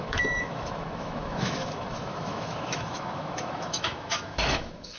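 Electric oven's timer knob clicking, with a short high beep as the 40-minute timer is set, then the oven door swung shut with a single thump about four and a half seconds in.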